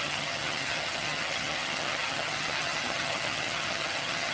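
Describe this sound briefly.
Waterfall pouring over a rock ledge and splashing into a pool: a steady, even rush of falling water.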